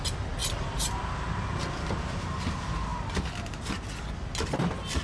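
Large kitchen knife cutting through a folded apam balik pancake onto a bamboo cutting board. There are several sharp taps in the first second and a louder knock near the end, over a steady low rumble.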